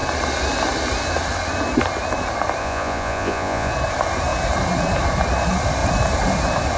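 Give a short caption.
Railway level crossing alarm sounding a quick, evenly repeating warble, over low wind rumble on the microphone.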